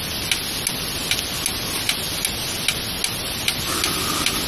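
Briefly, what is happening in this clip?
Antique French Paris clock movement by Vincenti.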